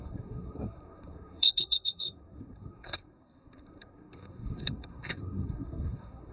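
A shrill handheld whistle blown in five quick, loud pips about one and a half seconds in. Two sharp clicks follow, over a low steady noise.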